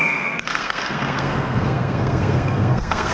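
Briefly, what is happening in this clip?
Hockey skates carving and scraping the ice, heard from a helmet-mounted camera with air rushing over the microphone, and scattered sharp clicks of sticks and puck.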